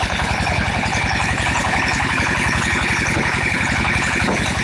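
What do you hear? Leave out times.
Single-cylinder stationary diesel engine running steadily at a constant pace, driving a sawmill band saw through a long flat belt.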